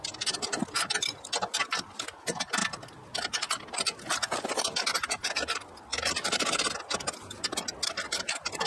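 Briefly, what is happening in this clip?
Ratchet wrench clicking in quick runs, with metal clinks, as bolts on a steel sawmill leg stand are tightened.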